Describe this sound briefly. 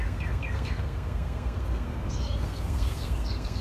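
Outdoor ambience: a steady low rumble.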